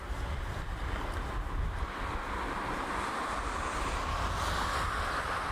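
Wind buffeting the microphone, with the distant hiss of a Boeing 767's jet engines as it taxis. The engine hiss grows louder from about halfway through.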